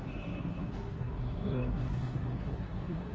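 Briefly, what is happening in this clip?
Steady background noise with a constant low hum, broken by a few faint, short high-pitched tones.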